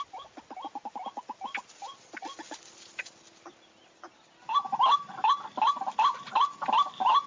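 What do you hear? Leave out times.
White-breasted waterhen (ruak-ruak) calls played as a lure.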